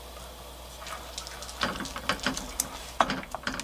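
Wooden spoon knocking and tapping against the side of a metal pot as a spoonful of cold cooked rice is shaken off into broth. A quiet moment comes first, then a quick run of light clicks and knocks from about two seconds in.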